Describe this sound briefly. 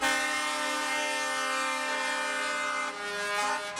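Truck air horns sounding almost without a break, several horn tones at once.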